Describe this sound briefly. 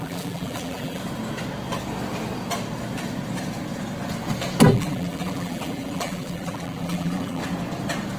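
Steady low rumble inside a moving car.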